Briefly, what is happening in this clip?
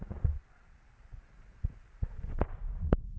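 Handling noise close to a phone's microphone: irregular soft knocks and clicks of fingers and a paper-and-card model bumping against the phone.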